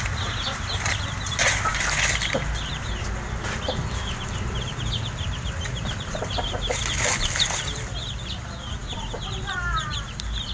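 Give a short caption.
Five-day-old Javanese village chicks peeping continually in short, high chirps, with the mother hen clucking now and then.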